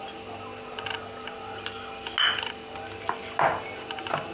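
A small steel bowl of ghee clinking sharply about halfway through, with two more knocks in the next two seconds, over a faint steady hum.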